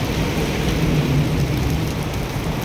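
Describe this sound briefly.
Heavy storm rain pouring down, a loud, steady, even rush of noise.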